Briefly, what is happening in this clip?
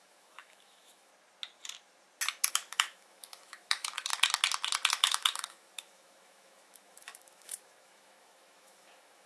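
Metal spoon clicking against a small glass bowl while a little batter is stirred.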